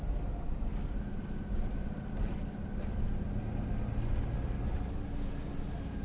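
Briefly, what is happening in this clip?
MAN Lion's City A20 NL city bus under way, heard from inside the passenger cabin: the engine's low drone swells and eases as it pulls and changes gear, while a thin drivetrain whine rises and falls in pitch.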